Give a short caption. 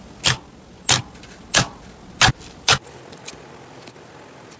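Slime being pressed and squished with fingers, giving a series of sharp sticky clicks and pops.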